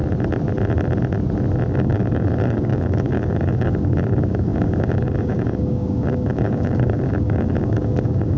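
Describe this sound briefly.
Airliner cabin noise on final approach: the jet engines and the air rushing past the fuselage make a loud, steady drone with a steady hum running through it.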